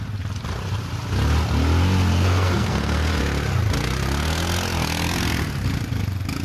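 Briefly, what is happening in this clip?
Access Max 750 ATV engine revving up and down as the quad is ridden.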